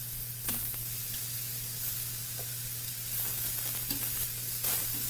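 Zucchini slices and shrimp sizzling steadily in hot oil in two skillets, with a few sharp clicks of metal tongs against the pan as the slices are lifted out.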